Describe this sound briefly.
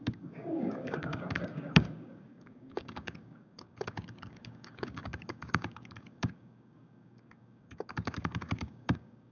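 Typing on a computer keyboard: quick runs of key clicks.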